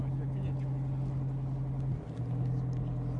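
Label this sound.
boat engine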